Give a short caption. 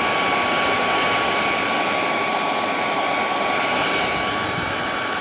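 Hair dryer running steadily, blowing hot air over a car stereo's circuit board, a constant rush of air with a steady whine in it.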